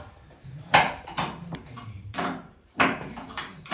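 Sharp metallic clicks and knocks from a cavity sliding door's aluminium top track as the soft-close activator is handled in it, about six in all and irregularly spaced, the loudest about one second and three seconds in.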